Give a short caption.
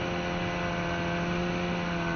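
Suzuki 40 hp outboard motor running steadily at cruising speed, pushing a jon boat along.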